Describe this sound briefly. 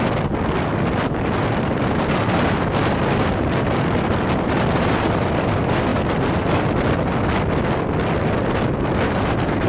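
Loud, steady wind rushing over the microphone held out of the window of a moving passenger train, with the train's running noise underneath.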